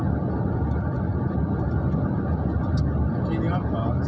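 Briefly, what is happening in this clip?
Steady road and engine noise from inside a moving car, an even, unbroken sound that holds the same level throughout.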